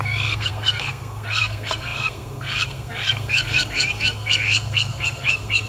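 African wild dogs giving their high-pitched, bird-like twittering calls: short chirps, scattered at first, then coming quickly, about three or four a second, through the second half. A low steady hum runs underneath.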